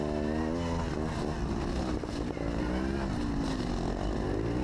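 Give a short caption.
Trial motorcycle engines revving up and dropping back again and again under load on a steep, rocky dirt climb.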